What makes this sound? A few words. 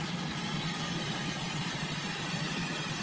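steam locomotive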